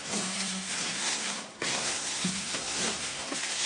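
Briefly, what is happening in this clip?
Thin plastic protective bag crinkling and rustling loudly as it is pulled off a kitchen machine.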